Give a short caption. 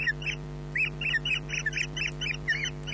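Osprey calling at the nest.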